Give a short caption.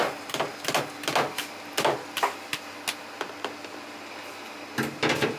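Plastic colander tapping and knocking against the rim of a plastic food container as salmon roe is shaken out of it.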